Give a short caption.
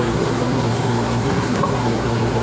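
Steady running of a fish holding tank's water pump and flowing water: a constant low hum under an even wash of water noise.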